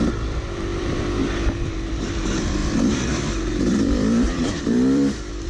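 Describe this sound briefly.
Yamaha YZ250 two-stroke dirt bike engine revving up and falling back again and again as the throttle is opened and closed, heard from the rider, with wind rumble on the microphone.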